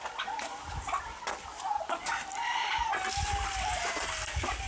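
Dutch white-crested chickens clucking with short calls. About two and a half seconds in comes one long call that slowly falls in pitch.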